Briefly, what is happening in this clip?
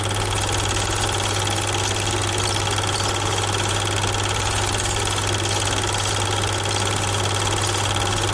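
Steady whirring drone of a Super 8 film projector running, with a constant low hum and several steady tones above it, unchanged throughout. The film itself is silent, so none of the train's sound is heard.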